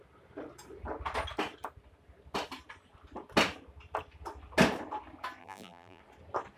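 Irregular clicks, taps and knocks of a small circuit board being handled and set against the work surface while a diode is desoldered from it. The loudest knocks come about three and a half and five seconds in.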